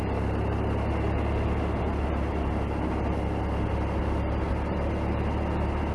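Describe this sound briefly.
Motorcycle riding on town roads: a steady low rumble of engine and wind on the microphone.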